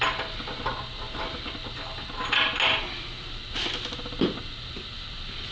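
Scattered light metallic clinks and knocks as hand tools and steel parts are handled, with two sharper clinks close together about two and a half seconds in.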